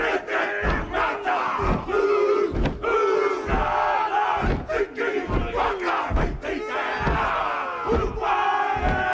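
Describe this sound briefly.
A group of men performing a Māori haka.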